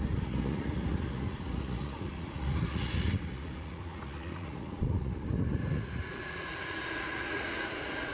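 Boeing 747-400 jet engines running at taxi power: first an uneven low rumble that swells and fades, then, after about five and a half seconds, a steadier engine whine with a thin high whistle.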